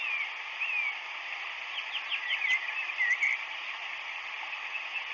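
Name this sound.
chirping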